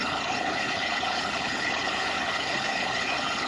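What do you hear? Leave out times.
Truck-mounted borewell drilling rig running steadily: a loud, unbroken engine and air-compressor noise with a steady high whine, as air-blown water and rock slurry gush up out of the bore.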